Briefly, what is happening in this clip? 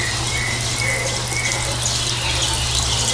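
Birds chirping in short repeated series.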